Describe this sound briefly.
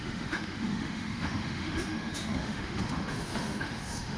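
ED4M electric multiple-unit commuter train approaching and running past, the rumble of its wheels on the rails growing steadily louder, with brief high-pitched wheel squeals and clicks now and then.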